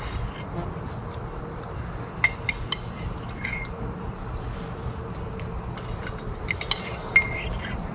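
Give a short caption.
Steady high-pitched insect chorus, with scattered sharp clinks of spoons against bowls and cups.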